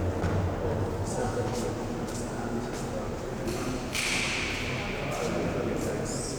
Am Hof, Bonn, Deutschland - Passageway Uni Bonn
This large passageway has a very specific acoustics due to its baroque architecture with its marble floors and smooth walls.
Nordrhein-Westfalen, Deutschland, 24 August